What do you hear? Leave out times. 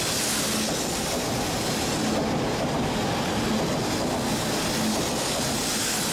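E7/W7-series Shinkansen train running along a station platform.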